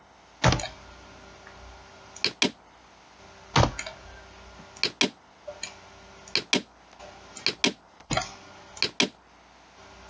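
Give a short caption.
Computer mouse clicking.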